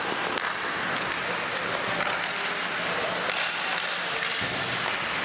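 Ice hockey rink ambience during play: a steady hiss of skates on the ice, with occasional sharp clicks of sticks and puck and faint distant voices.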